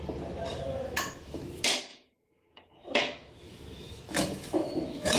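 Aluminium pressure cooker lid being twisted loose and handled, with a scraping rub and several sharp metal knocks, the loudest about one and a half seconds in.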